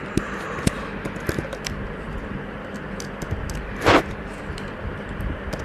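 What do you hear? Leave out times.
Computer keyboard keystrokes, sparse and irregular.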